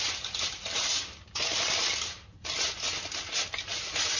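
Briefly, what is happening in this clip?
Aluminium foil crinkling and rustling as it is folded and pressed around a packed block of cornstarch, in stretches broken by short pauses.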